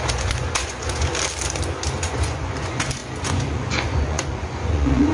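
Small plastic bag of diamond painting drills being handled and opened by hand, crinkling in irregular crackles and clicks, over a steady low hum.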